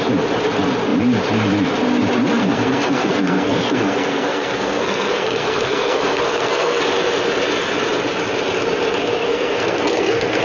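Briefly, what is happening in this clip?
N gauge model train running around the layout: a steady whir from the small locomotive's electric motor and wheels on the track.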